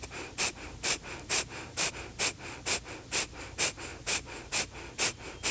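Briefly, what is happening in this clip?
Kapalabhati breathing.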